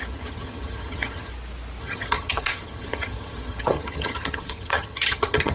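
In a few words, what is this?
ice cubes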